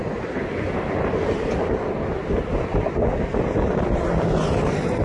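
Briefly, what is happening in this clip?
Steady road traffic passing close by: motor scooters and cars, engine hum and tyre noise.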